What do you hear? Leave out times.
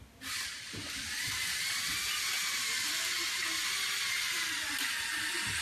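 Electric motor and gearbox of a LEGO Technic model car whirring as it drives across the floor: a faint high whine that rises and falls in pitch with its speed over steady hiss.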